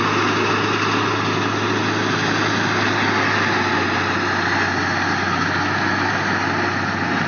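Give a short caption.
Heavy diesel engine of earthmoving machinery running steadily.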